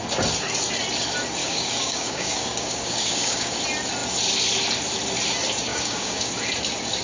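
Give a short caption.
Kitchen faucet running as hands are washed under it.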